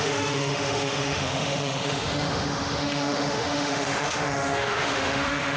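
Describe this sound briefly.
Aircraft engine droning steadily, with a slow sweeping shimmer in its hiss as it passes.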